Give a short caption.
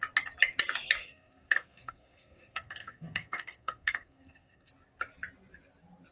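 A toothbrush stirring and scraping quickly around a small perfume-bottle cap, mixing thickening soap-and-toothpaste slime: rapid clicking and scraping in two spells.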